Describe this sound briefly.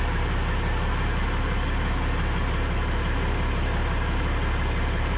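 Heavy diesel semi-truck engine idling, a steady low drone with no change in speed.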